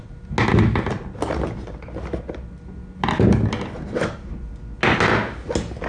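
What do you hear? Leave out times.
Metal hand tools, screwdrivers and pliers, being set down one after another on a wooden workbench.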